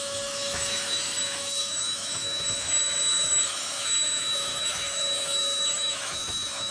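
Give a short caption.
Black+Decker cordless handheld vacuum running steadily, a high motor whine over rushing air, as it sucks dust out of the inside of an old computer.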